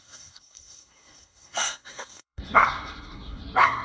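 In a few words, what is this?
dog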